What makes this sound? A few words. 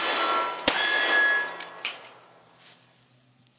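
pistol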